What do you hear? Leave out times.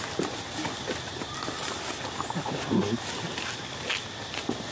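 Outdoor ambience.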